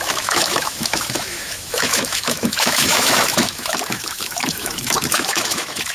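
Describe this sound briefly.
Labrador pawing and splashing in the water of a plastic kiddie pool.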